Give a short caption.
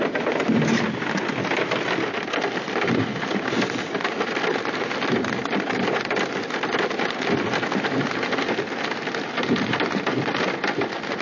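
Rain falling on a car's roof and windshield, a dense, steady stream of raindrop ticks.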